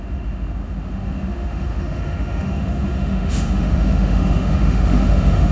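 Norfolk Southern freight train's lead diesel locomotive approaching at a crawl, its engine rumble growing steadily louder as it nears. Two brief high-pitched noises cut in, about three and a half seconds in and again near the end.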